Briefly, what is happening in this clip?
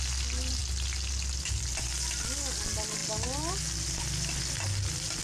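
Garlic and onions sizzling in hot oil in a wok, a steady frying hiss, with a metal spatula scraping and clicking against the pan as they are stirred. A low rumble comes and goes underneath.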